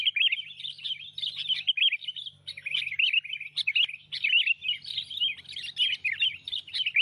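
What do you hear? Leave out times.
Sooty-headed bulbuls (kutilang) calling in a dense, unbroken stream of quick chirps and short whistled notes: a bird-trapping lure call meant to draw in other bulbuls.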